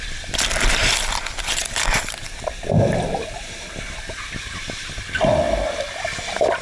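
Water sloshing and bubbling around an underwater camera as a sea lion swims close past it, with short splashy bursts about half a second in and near the end and a few low, muffled knocks between.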